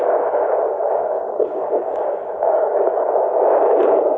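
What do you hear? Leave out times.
Handheld fetal Doppler's speaker giving out whooshing static broken by scraping clicks as the probe is worked over the belly in search of the baby's heartbeat.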